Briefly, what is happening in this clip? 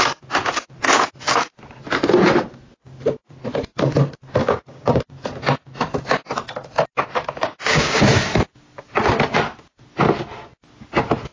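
Cosmetic containers and hard plastic items being set down and knocked against a clear acrylic organizer bin.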